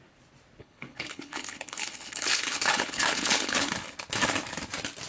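Foil wrapper of a Topps Match Attax card packet crinkling and tearing as it is ripped open by hand, starting about a second in.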